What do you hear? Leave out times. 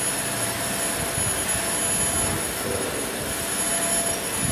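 Vacuum cleaner running steadily as its floor head is worked over a shag rug: a steady rushing noise with a high whine, plus a few dull bumps.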